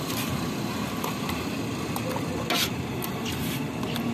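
A few light clicks and one sharper knock about halfway through, from a taho vendor's scoop tapping against his aluminium tofu bucket as he skims the silken tofu.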